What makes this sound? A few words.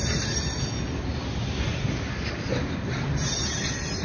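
freight train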